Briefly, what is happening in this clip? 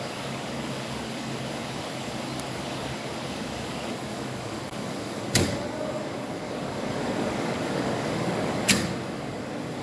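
A 15 HP three-phase induction motor started through a star-delta starter.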